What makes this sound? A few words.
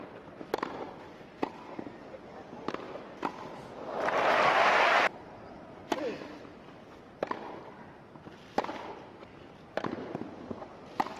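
tennis ball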